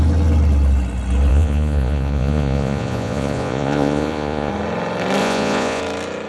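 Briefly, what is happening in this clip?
2010 Chevrolet Camaro SS's LS3 V8 pulling away and accelerating hard.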